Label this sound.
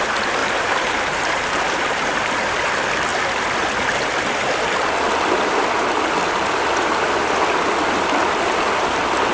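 stream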